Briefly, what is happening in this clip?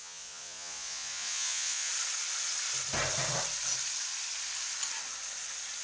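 String beans and eggplant sizzling in a wok while a metal ladle stirs them, with irregular clicks and scrapes of the ladle against the pan.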